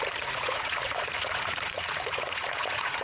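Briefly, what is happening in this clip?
Mountain valley stream running steadily, a dense, unbroken trickling and splashing of water.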